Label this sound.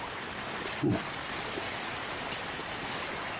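grunt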